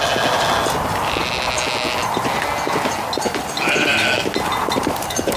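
A flock of sheep bleating: three separate bleats, each under a second, over a steady scatter of small knocks.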